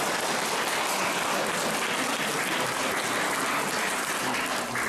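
Audience applauding steadily, the clapping dying away right at the end.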